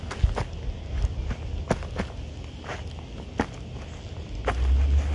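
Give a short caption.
Footsteps on grass and dirt.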